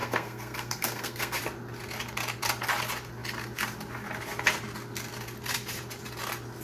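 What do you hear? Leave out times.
Scissors snipping through printer paper in many short, irregular cuts, cutting a paper circle out of a sheet, with a steady low hum underneath.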